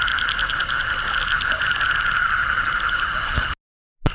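Night chorus of insects and frogs: a steady high buzz with a fast pulsing trill over it for the first couple of seconds. The sound cuts to silence for half a second near the end, then comes back louder.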